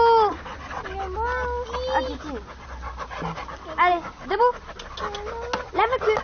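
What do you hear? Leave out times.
A dog panting with open mouth.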